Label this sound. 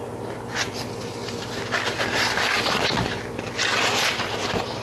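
book pages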